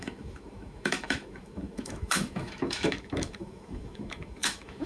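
Hard plastic clicks and taps from handling an Arai RX-7V helmet's clear visor and its side-pod pivot as the visor is fitted. There are a few sharp louder clicks among lighter, irregular ticks.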